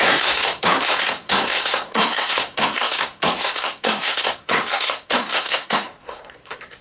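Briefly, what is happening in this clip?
Tokyo Marui M870 gas-powered airsoft shotgun being pumped and fired over and over: quick runs of sharp clacks and pops.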